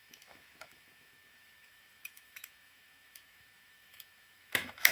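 Small plastic Beyblade parts handled in the fingers, giving a few faint scattered clicks, then a louder burst of plastic clicking and clatter near the end.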